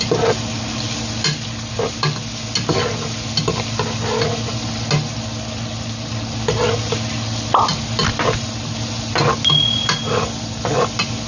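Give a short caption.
Sliced onions sizzling in hot oil in a nonstick pot, stirred with a metal utensil that clicks and scrapes against the pan.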